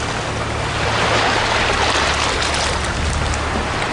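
Seawater from the surf rushing and swirling through a narrow gap between two concrete seawall blocks crusted with barnacles, with a steady low rumble of wind on the microphone.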